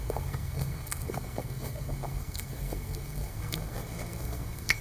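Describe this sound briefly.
Close-miked chewing of fried rice.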